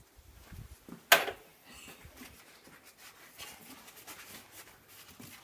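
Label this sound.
bang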